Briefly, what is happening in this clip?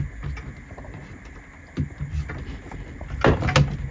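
Metal shield cover of a Dell OptiPlex all-in-one being pressed down and pushed to slide it open: faint rubbing of the sheet metal.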